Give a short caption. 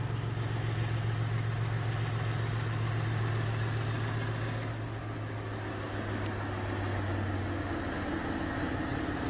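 Diesel-electric freight locomotives passing close at low speed, their engines running with a steady low drone.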